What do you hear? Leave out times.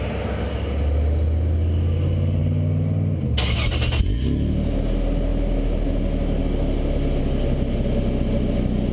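Pickup truck engine heard through a newly installed MBRP aftermarket exhaust.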